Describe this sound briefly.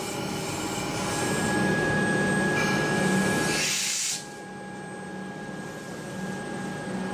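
Melbourne suburban electric multiple units on the move: a Siemens train running along the platform with a steady motor whine over wheel noise on the rails, and a Comeng train approaching.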